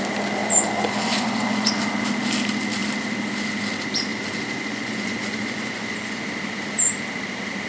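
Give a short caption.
Virginia opossum shuffling through dry fallen leaves, a faint crackly rustling.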